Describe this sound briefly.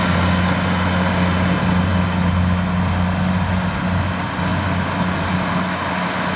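Kubota rice combine harvester working in the crop.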